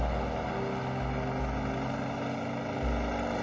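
Propeller aircraft engine running with a steady drone.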